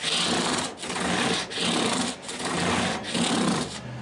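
600-grit cloth-backed sandpaper on a block rubbed in repeated strokes along the edge of a Jazz Bass fingerboard and its fret ends, dressing the edge. There are about five strokes, roughly one every 0.8 s.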